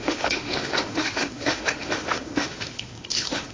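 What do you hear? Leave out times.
Close-miked chewing of a fresh rice-paper shrimp spring roll with lettuce and herbs.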